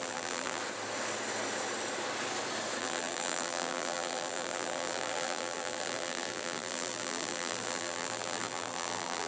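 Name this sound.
diesel locomotive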